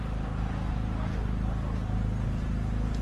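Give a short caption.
An engine idling steadily at a constant speed.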